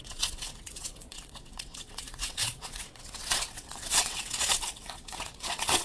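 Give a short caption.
Foil wrapper of a Phoenix football card pack being torn open and crinkled by hand.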